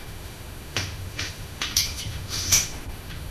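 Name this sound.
wire strippers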